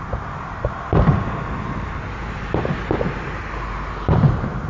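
Aerial fireworks bursting at a distance: a series of sharp bangs, each followed by a short low rumble. The loudest comes about a second in, with a pair close together near the middle and another loud bang near the end.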